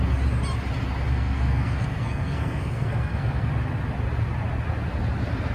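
Steady low rumble of vehicle engines and road traffic, with no distinct events.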